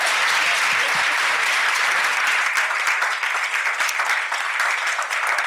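Audience applauding: many hands clapping in a dense, steady patter that gradually thins out toward the end.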